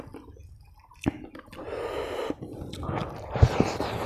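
Close-up mouth sounds of a person eating rice and pork fry: wet chewing and lip-smacking, with scattered sharp wet clicks, louder in the second half.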